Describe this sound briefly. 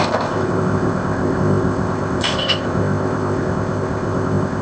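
A few sharp clinks of glass and dishes set down on a counter, over a steady background hum.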